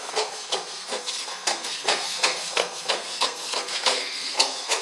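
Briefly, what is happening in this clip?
Scissors cutting through a paper sewing pattern.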